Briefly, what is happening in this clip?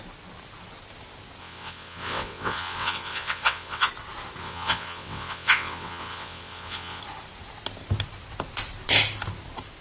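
Close-up hand-work on small objects.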